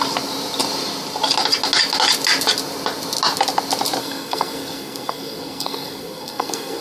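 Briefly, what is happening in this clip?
Kitchen utensils clicking and tapping against a saucepan and a small plastic tub while cornstarch slurry is added and stirred into a sauce.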